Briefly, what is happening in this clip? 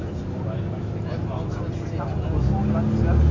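Cummins diesel engine of a Volvo Olympian double-decker bus, heard from the upper deck as the bus drives.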